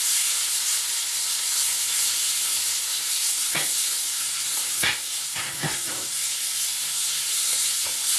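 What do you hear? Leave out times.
Onions, green chillies, garlic and curry leaves sizzling in hot oil in a nonstick pan while a wooden spatula stirs them.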